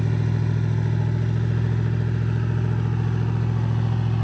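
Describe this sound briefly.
A motor vehicle's engine running. Its note holds steady for stretches and shifts up or down in steps.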